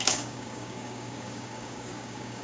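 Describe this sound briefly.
Knife cutting through the crust of a freshly baked loaf on a wooden board.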